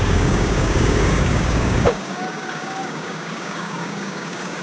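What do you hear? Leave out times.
Motorcycle riding noise in city traffic, picked up on an action camera: a loud, even rush of wind and engine with a heavy low rumble.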